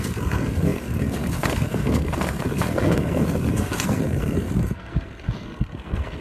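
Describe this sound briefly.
Canyon Spectral full-suspension mountain bike descending a dirt trail: a constant rumble of tyres and wind on a chest-mounted phone microphone, with frequent sharp clicks and knocks from the bike rattling over the rough ground.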